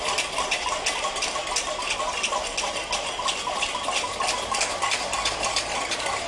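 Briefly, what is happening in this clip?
Protest crowd banging pots and pans (a cacerolada).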